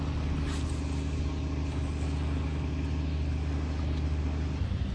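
Steady low engine drone at an even pitch, cutting off suddenly near the end.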